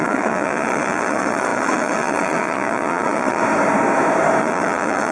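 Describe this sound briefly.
Boeing 777 airliner's jet engines running at taxi power: a steady rushing whine.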